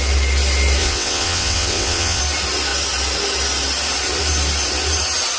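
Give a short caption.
Electric drill running steadily as it bores a screw hole through a deer's antler skull cap.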